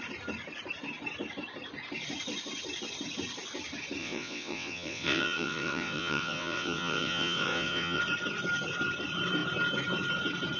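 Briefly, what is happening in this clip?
Metal lathe turning a steel bevel pinion blank, the cutting tool taking a continuous cut.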